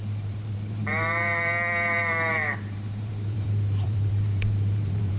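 A single drawn-out deer bleat, about a second and a half long, steady in pitch with a slight drop at the very end. A couple of faint clicks follow it.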